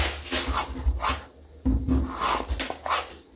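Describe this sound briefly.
Soft, irregular rustling and rubbing with light knocks from a seated person's legs moving: sheer nylon pantyhose brushing and a red suede high-heeled pump dangling and slipping on the foot, with a few dull low thumps.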